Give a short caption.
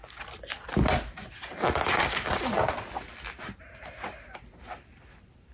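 Paper pages of a large picture book being turned and flipped, rustling in bursts.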